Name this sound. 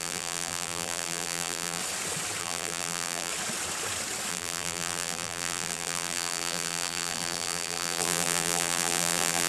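waterfall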